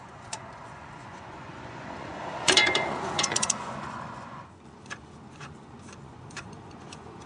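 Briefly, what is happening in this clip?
Ratchet wrench turning a 5/8-inch socket on long extensions to loosen a starter mounting bolt: scattered clicks and metal clinks.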